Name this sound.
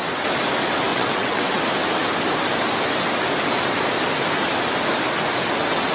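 waterfall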